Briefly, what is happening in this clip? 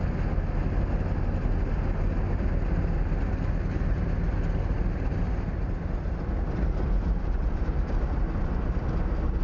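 Steady in-cab drone of a 1977 Jeep Cherokee at highway speed: low engine rumble and road noise with no break.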